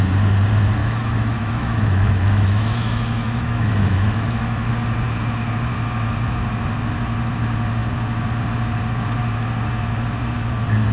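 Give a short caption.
A truck-mounted hay chopper grinding large square bales: its diesel engine runs steadily.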